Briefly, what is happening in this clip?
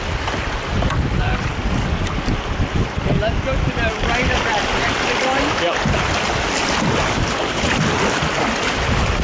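Whitewater rapids rushing and splashing around the hull of a canoe running through them, with wind buffeting the microphone.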